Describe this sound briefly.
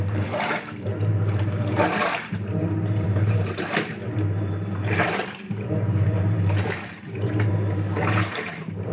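Denpoo DWF-073HT top-loading washing machine agitating a load.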